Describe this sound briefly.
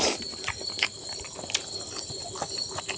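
Close-up eating sounds of rice and greens eaten by hand: wet chewing and mouth smacks, and fingers scraping and pressing rice on a steel plate. Insects chirp steadily in the background as a high, even pulsing trill.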